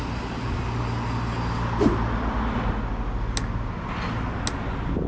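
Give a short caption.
Outdoor street ambience.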